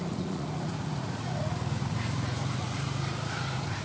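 A single sharp clink of a metal spoon or fork against a plate right at the start, over a steady low mechanical hum like an engine running.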